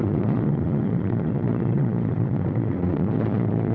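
Saturn V rocket's five F-1 first-stage engines firing at liftoff: a loud, steady, deep rumble.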